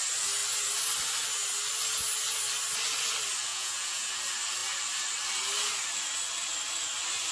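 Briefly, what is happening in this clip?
Electric angle grinder grinding a steel plate: a steady grinding hiss over the motor's hum.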